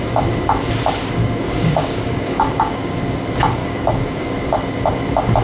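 Key-click sounds from a Samsung Windows 8 tablet's on-screen touch keyboard, one short identical click per key tap as a name is typed. About a dozen come at an uneven typing pace, some in quick pairs near the end.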